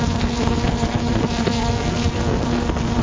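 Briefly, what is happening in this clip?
Quadcopter drone's motors and propellers humming at a steady pitch, with wind noise on the microphone.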